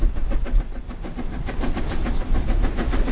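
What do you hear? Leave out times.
Narrow-gauge steam locomotive of a 70 cm gauge forest railway working along the line: a quick, even beat of exhaust chuffs over a low rumble.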